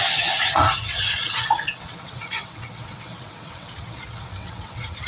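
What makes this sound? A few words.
pouring water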